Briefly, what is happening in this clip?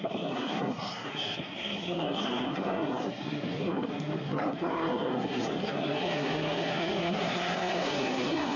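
A pack of dirt-track sportsman race cars running at full throttle.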